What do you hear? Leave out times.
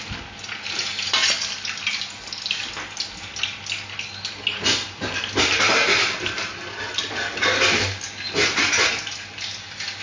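An arancina deep-frying in a steel pot of hot oil, the oil bubbling steadily, with scattered clinks and knocks of cookware.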